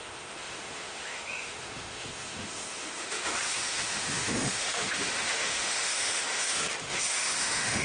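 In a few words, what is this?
RC car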